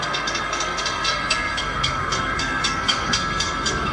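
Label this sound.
train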